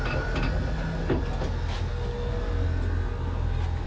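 A small trawl boat's engine and trawl winch running as the trawl cables are hauled in: a steady low drone, with a few knocks in the first two seconds.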